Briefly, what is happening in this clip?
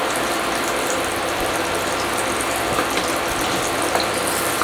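Steady rushing hum of a noisy induction cooker running, with a few light clicks of a wooden spoon against the pan and utensils.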